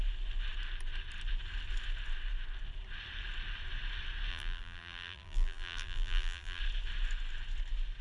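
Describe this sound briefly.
Downhill mountain bike ridden fast down a dirt forest trail, heard from a helmet-mounted camera: wind buffeting the microphone and tyres rushing over dirt and leaf litter, with a couple of sharp knocks from the bike hitting bumps.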